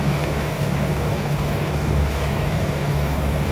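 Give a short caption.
Twisted glutinous-rice doughnuts deep-frying in hot oil: a steady sizzle and bubbling with a few faint pops, over a steady low hum.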